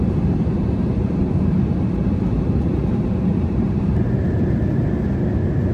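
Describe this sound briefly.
Steady low rumble of airflow and engine noise inside an Airbus A380's passenger cabin on descent.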